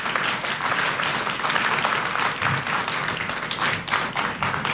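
Audience applauding: a dense patter of many hands clapping that thins into scattered separate claps near the end.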